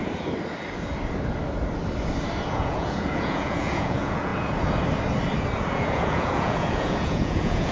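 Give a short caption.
Cessna 680 Citation Sovereign business jet landing: the steady noise of its twin turbofan engines as it comes in low and touches down.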